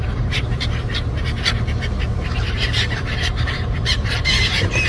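A flock of gulls calling close by, many short squawking calls one after another, over a steady low rumble.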